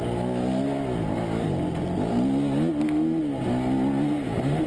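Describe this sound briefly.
Dirt bike engine at racing speed, heard up close from on the bike, its pitch rising and falling over and over as it accelerates and slows around a motocross track.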